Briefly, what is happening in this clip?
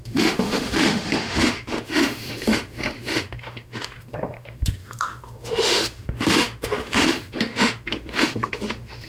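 Close-miked ASMR eating sounds.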